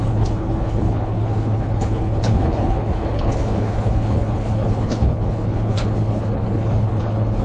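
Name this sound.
tractor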